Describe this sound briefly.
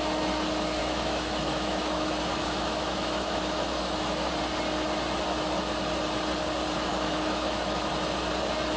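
CNC router spindle running steadily while a V-bit engraves lettering into wood, a steady whine over an even rushing noise.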